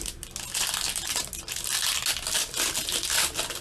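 Foil trading-card pack wrapper crinkling and tearing as it is opened by hand: a busy, irregular crackle with one sharp peak about two seconds in.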